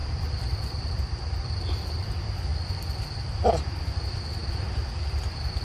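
Two short, low grunts from a macaque, about four seconds apart, over a steady high-pitched insect drone.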